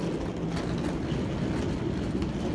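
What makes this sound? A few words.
luggage cart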